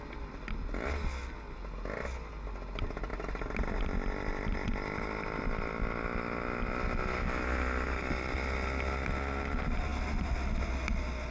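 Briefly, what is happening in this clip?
Small 60/80cc motor bike engine pulling away and accelerating.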